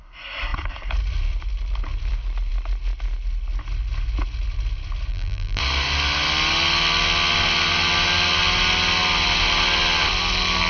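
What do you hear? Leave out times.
Tandem paramotor engine and propeller: a low rumble.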